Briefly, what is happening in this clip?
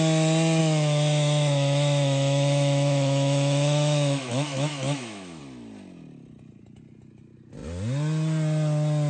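Husqvarna 395 XP two-stroke chainsaw cutting into a trembesi trunk at full throttle, its note wavering under load.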